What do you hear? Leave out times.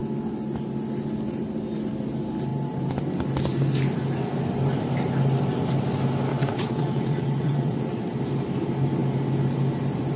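Cashew humidification chamber running: a steady low machine hum with a shrill, constant high-pitched tone over it and scattered light clicks.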